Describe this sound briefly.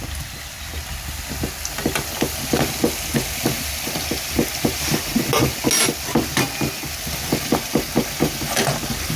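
Dough pastries deep-frying in a pan of hot oil, sizzling with rapid crackling pops. There are a couple of sharp clinks of a metal skimmer against the pan.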